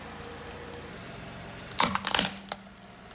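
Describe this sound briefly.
Car tyre rolling over and crushing hard plastic toys: several sudden loud cracks and crunches over the steady hum of the idling car.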